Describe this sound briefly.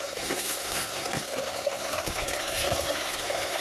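Water trickling in a small, shallow mossy creek while a soft water bag is dipped in and filled, water splashing and pouring into it.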